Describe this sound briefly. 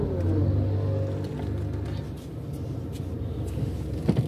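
Car driving slowly through a town street, heard from inside: a steady low engine and road rumble, with slow rising and falling tones above it.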